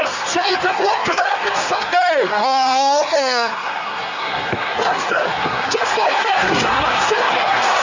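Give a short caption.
Large arena crowd yelling and screaming, many voices overlapping, with repeated sharp thuds of wrestlers' bodies slamming into the ring apron, mat and barricade during a ringside brawl.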